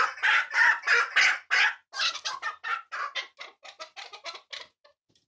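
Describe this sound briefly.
Caged chukar partridge calling: a fast run of repeated sharp clucking notes, coming in three long bouts with short pauses between them.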